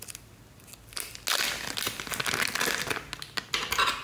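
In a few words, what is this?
plastic bag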